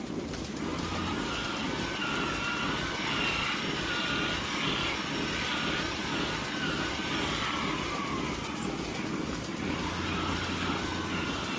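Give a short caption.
Milking parlour machinery running steadily: a continuous mechanical rumble with a rhythmic clatter.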